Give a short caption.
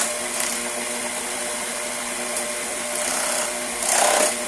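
Small benchtop metal lathe's motor starts just after a sharp click and runs with a steady whine. Light cuts scrape now and then across a stack of spinning aluminum discs.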